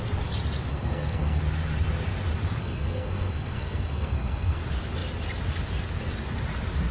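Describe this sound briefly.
A steady low rumble with insects chirping in high, rapid trills. A few light clicks of bamboo trap sticks being handled.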